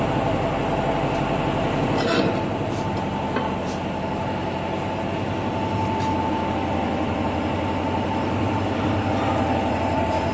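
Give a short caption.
Electric fruit peeling machine running, turning the fruit on its spindle against the peeling blade. It gives a steady whirring hum with a constant high tone.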